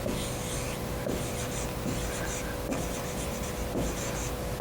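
Dry-erase marker writing on a whiteboard: faint, short scratchy strokes one after another, with a few soft knocks in between.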